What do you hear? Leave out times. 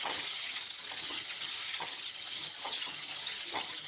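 Chopped shallots sizzling in hot oil in a non-stick kadai, with a flat spatula scraping and stirring them and many small crackles through the hiss.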